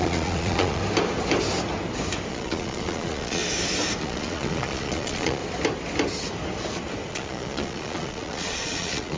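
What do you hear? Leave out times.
YH009A-3 fully automatic plug insert crimping machine running, with constant mechanical clatter and sharp clicks and knocks.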